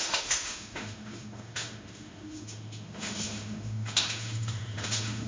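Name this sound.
footsteps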